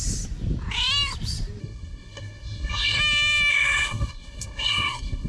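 Domestic cat meowing three times: a short meow about half a second in, a long drawn-out meow in the middle, and another short meow near the end. It is a hungry mother cat asking for food.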